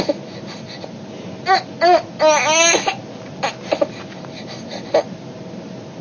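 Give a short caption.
Swaddled baby boy crying in short, broken cries.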